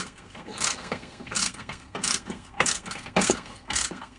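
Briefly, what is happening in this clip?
Small metal tool clicking and tapping as a nut driver tightens the SMA antenna's locking nut on the transmitter case.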